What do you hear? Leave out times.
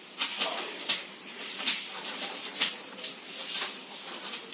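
Rose-ringed parakeet clambering on a wooden door frame and wire cage.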